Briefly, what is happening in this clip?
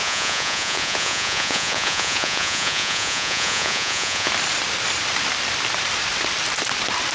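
Heavy rain falling steadily, with a few sharp clicks scattered through it.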